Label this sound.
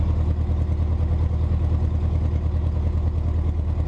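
aircraft engine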